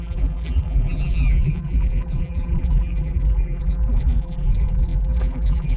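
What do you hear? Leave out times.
Birds chirping repeatedly over a steady low rumble.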